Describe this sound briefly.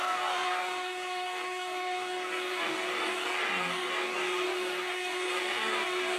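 Hoover Cyclonic corded stick vacuum (SH20030) switched on with its brush roll engaged: a couple of clicks.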